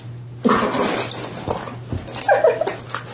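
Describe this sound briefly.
Small dog whimpering.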